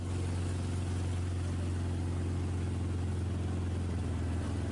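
Hangkai 7 HP single-cylinder, 196 cc, air-cooled four-stroke boat motor running at a steady speed while driving the boat along, loud and even in pitch.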